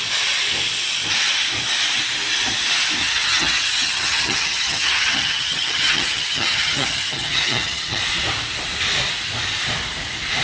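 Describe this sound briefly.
Vintage steam locomotive pulling away with its train, loud hissing steam from the open cylinder cocks over repeated exhaust chuffs.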